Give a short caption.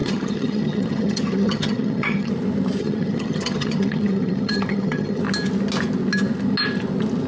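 Water boiling in a stainless steel saucepan on a gas stove, with a spoon stirring and knocking against the pot.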